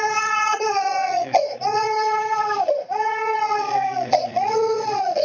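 Baby crying hard: about five long wails of roughly a second each, with quick catches of breath between them.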